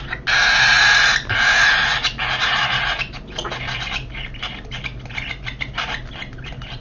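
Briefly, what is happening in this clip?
Baby cockatiel begging for food while being hand-fed formula: a rapid, raspy chittering.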